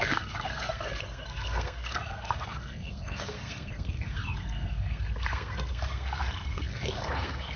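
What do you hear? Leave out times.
Shallow water swishing and sloshing around a person's legs as she wades through it, in an even, continuous run with no sharp splashes.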